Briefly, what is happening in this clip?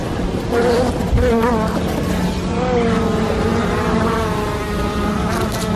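Honeybees buzzing around the hive entrance.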